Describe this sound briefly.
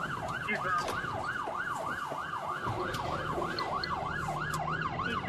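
Police car siren in a fast yelp.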